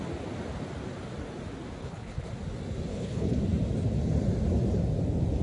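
Ocean surf: waves breaking and white water washing up the sand in a steady rush, swelling louder about three and a half seconds in.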